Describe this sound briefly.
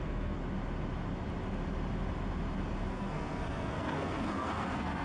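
Steady street traffic noise.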